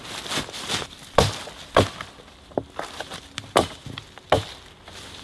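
Hatchet chopping side branches off a fallen Scots pine log: five sharp, irregularly spaced blows, with a lighter knock between them about two and a half seconds in.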